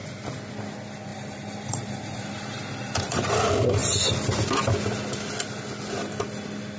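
Handling noise from a Gallagher S10 solar fence charger's plastic housing being turned over and set down on a wooden workbench: a cluster of knocks, scrapes and rattles about three to four and a half seconds in, with a few single clicks before and after as the battery lead and selector knob are handled.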